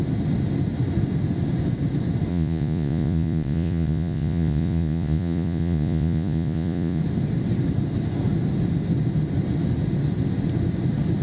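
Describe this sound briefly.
Steady cabin roar of a Boeing 747-400 climbing after takeoff, engine and airflow noise heard from a seat behind the wing. A faint, steady high whine sits above the low roar.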